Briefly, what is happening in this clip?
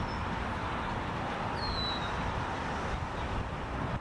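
Steady traffic noise, with a few short, high, falling chirps from a small bird: three of them.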